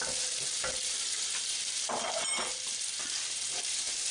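Chopped onions sizzling in hot oil in a cast-iron pot, stirred with a wooden spoon that scrapes and knocks against the pot several times, some strokes leaving a brief ring.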